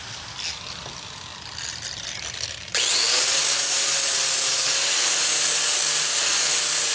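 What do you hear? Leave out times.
Angle grinder with a flap disc grinding a steel butt weld down flush, the disc rasping on the steel under load.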